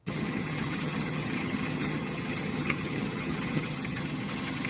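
Beef bones and chopped carrot, celery and onion searing in a little oil in a stockpot: a steady sizzle with small crackles, starting abruptly just after the start.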